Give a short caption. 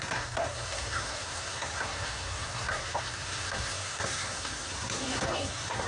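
Ground meat sizzling as it browns in a nonstick pot, stirred with a spatula that knocks and scrapes against the pot.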